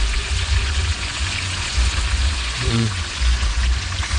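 Porgy fish frying in hot oil in a skillet: a steady crackling sizzle, with a low, uneven rumble underneath.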